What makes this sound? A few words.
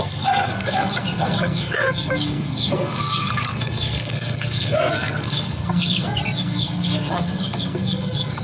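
duckling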